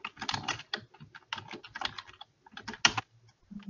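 Computer keyboard being typed on in quick, irregular clusters of key clicks, faint, as picked up by an open microphone.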